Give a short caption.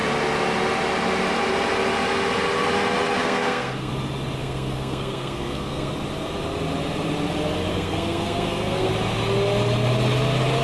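2021 VW Golf GTI Mk8's turbocharged four-cylinder running at speed on a chassis dyno, with the whir of its tyres on the rollers.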